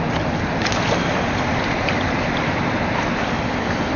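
Steady open-water ambience: a wash of water with wind buffeting the microphone, plus a few faint clicks about a second in.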